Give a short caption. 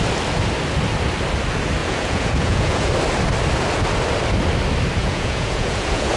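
Sea waves washing on a shingle beach, a steady hiss of surf, with wind noise on the microphone.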